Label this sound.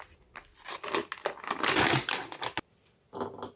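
snack packaging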